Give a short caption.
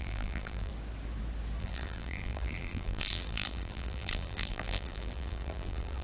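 Firewood giving a handful of sharp, loud cracks, spread through, with fainter crackles between. A steady high insect buzz runs behind.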